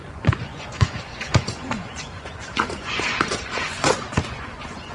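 Tennis ball bouncing on a hard court, about two bounces a second, then tennis rackets striking the ball, the loudest and sharpest hit about four seconds in.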